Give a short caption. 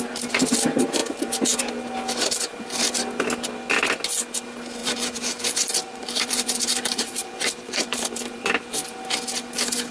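Irregular small clicks, taps and rubbing as partly frozen beef slices are pulled and pried apart into strips on a plastic cutting board, the knife now and then tapping the board.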